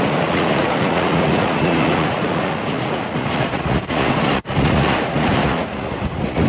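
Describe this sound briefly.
Freight train cars rolling steadily past close by, their wheels clacking over rail joints without a break.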